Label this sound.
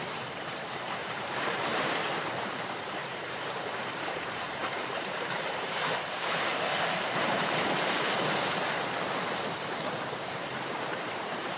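ocean waves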